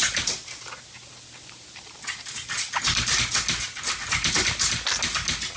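Shih Tzu puppy suckling from a nursing bottle's nipple: quick, wet smacking and clicking sounds in two runs, a short one near the start and a longer, denser one from about two seconds in.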